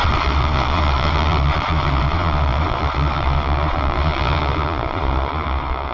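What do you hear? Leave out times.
Airbus A380's four GP7200 jet engines rushing as the airliner rolls down the runway after touchdown, the noise fading steadily as it moves away. Wind buffets the microphone throughout with a low rumble.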